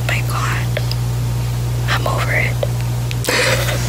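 A woman whispering softly in short breathy phrases, with a stronger breathy burst near the end, over a steady low hum.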